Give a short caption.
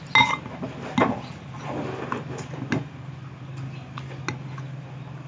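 Metal spoon clinking against a ceramic bowl as it scoops food, several sharp clinks.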